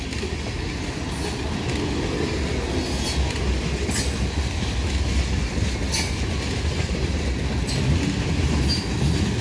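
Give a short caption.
Covered hopper cars of a potash freight train rolling past: a steady rumble and clatter of steel wheels on rail, with scattered sharp clicks.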